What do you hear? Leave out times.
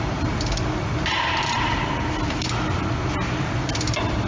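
Hand ratchet clicking in short quick runs while a plug on a Ford Crown Victoria's rear differential is tightened.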